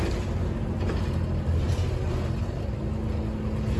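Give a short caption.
Scania OmniCity double-decker bus's diesel engine running steadily under way, heard from inside the passenger saloon.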